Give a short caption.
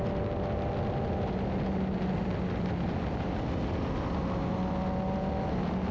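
BMW S1000RR sport bike's inline-four engine heard from on the bike at speed.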